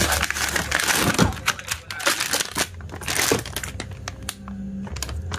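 Plastic packaging bag crinkling and crackling as it is handled over a box of canned sardines, in an irregular run of small crackles and clicks.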